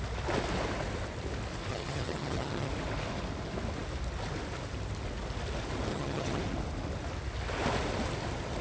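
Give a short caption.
Sea waves washing against shore rocks.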